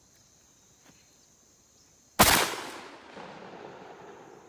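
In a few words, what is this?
shotgun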